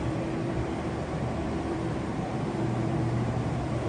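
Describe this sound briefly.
Steady mechanical hum of a stationary commuter train, with a low tone and a higher tone that each swell and fade.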